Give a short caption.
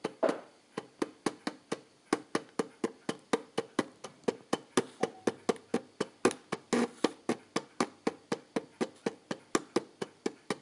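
Commodore VC-1520 four-colour pen plotter drawing a curve.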